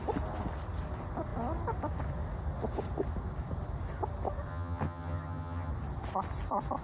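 Chickens clucking as they forage: scattered short clucks, then a louder run of four quick clucks near the end.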